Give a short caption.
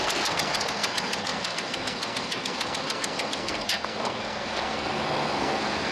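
An engine running steadily.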